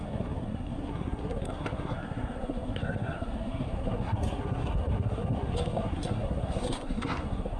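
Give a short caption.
Motorcycle engine running steadily on a rough dirt trail, heard muffled through a microphone clipped inside the rider's helmet. Scattered clicks and rattles from the bike going over bumps.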